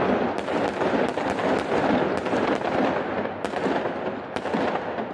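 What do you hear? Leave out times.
Fireworks going off without a break.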